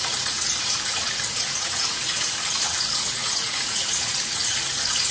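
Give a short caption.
Thin stream of tap water running from a wall-mounted faucet into a white washbasin and down the open drain: a faint, steady trickling splash with a few sharper drips.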